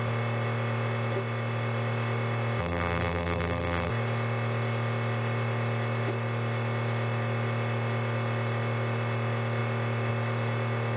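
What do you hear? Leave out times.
Kubota tractor's diesel engine running steadily at a constant speed.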